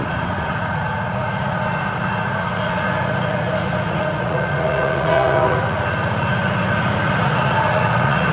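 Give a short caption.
Two EMD SD40-2 diesel locomotives, turbocharged 16-cylinder engines, leading an approaching freight train: a steady engine drone that grows gradually louder as the train nears.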